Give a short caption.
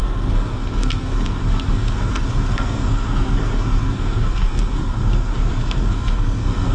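Steady low rumble of wind buffeting the microphone on a moving bicycle, mixed with road noise, with light clicks here and there.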